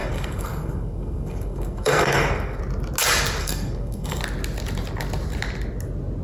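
A small clear plastic wrapper and plastic toy capsule being handled and opened: light clicks and crinkling, with two louder sharp sounds about two and three seconds in.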